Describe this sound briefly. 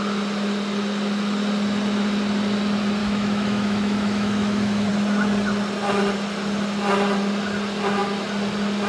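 A CNC 3040 router's spindle runs with a steady hum.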